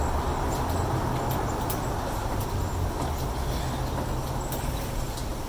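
Small flock of sparrows feeding on a wooden deck: faint, scattered light ticks of pecking and hopping on the boards over a low, steady background rumble.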